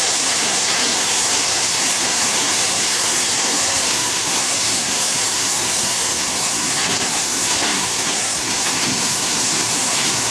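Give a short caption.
TU2 narrow-gauge diesel locomotive's V12 engine running steadily as it hauls a train of coaches.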